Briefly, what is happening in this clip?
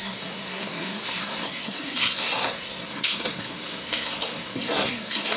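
A metal utensil clinking and scraping against a metal cooking pot on a gas stove, with several sharp clinks scattered through, over a steady hiss.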